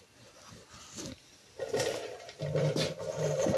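Phone camera being handled and set in place: faint muffled rustling of shirt fabric against the microphone with a few small knocks, starting about two seconds in after a near-silent stretch.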